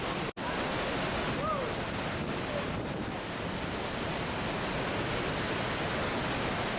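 Steady rushing of the Horseshoe Falls at Niagara, heavy falling water close by, mixed with wind buffeting the microphone. The sound drops out for an instant about half a second in, then carries on unchanged.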